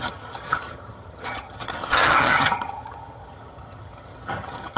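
A wire cooling rack rattling in a stainless steel tray as a round loaf of bread is turned over and set down on it, with one loud clatter about two seconds in and a few lighter clicks around it.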